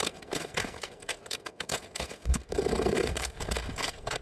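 Hatchet chopping and snapping thin branches in quick succession: a string of sharp cracks and knocks, roughly three a second, with a short rustle of brush about halfway through.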